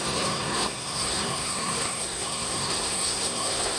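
Bandsaw running steadily with nothing in the cut: an even mechanical whir with a thin, steady high tone.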